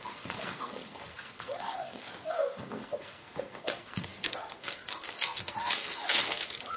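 Puppies giving brief high whines and squeaks while a puppy crunches dry kibble from a bowl, with clicking and rustling throughout. The rustling of a fabric play tunnel grows louder in the second half.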